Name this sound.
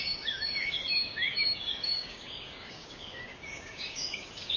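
birds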